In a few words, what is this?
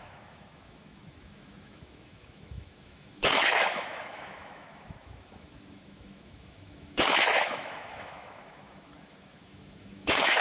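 pistol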